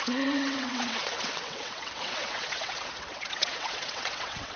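Small lake waves lapping and trickling at the water's edge. A person gives a brief low hum near the start.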